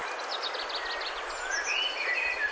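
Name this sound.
birds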